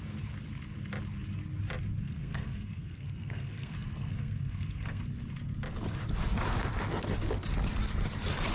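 Steady low hum of the kayak's electric motor, with a few faint clicks. It turns louder and rougher about six seconds in.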